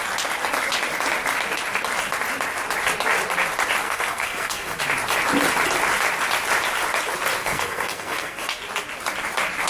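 A crowd applauding: many hands clapping in a steady, dense patter.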